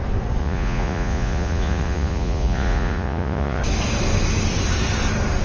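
Compressed air hissing from pneumatic equipment on a car-body welding fixture. A sudden loud hiss starts about four seconds in and eases after a second and a half, over a steady machinery hum.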